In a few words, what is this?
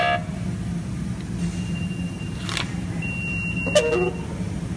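subway turnstile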